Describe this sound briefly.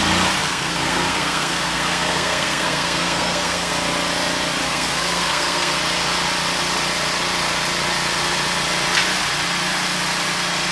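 ELIET Snowbob 9018T snow blower engine running steadily.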